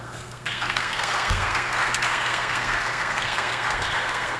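Audience applauding, starting suddenly under a second in and continuing steadily.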